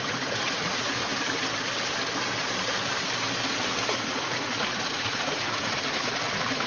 Berkeley - Strawberry creek
Strawberry creek just above the University of California in Berkeley campus
California, United States of America, 25 March, 04:14